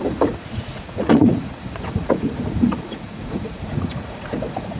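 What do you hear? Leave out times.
A hooked bass being fought and landed at the side of a bass boat.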